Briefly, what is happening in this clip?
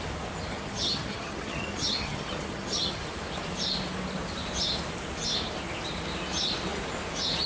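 Steady rain falling.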